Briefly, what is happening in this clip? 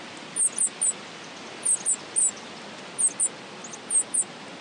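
Northern cardinal nestlings calling from the nest.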